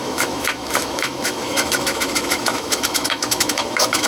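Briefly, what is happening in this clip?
A low steady hum.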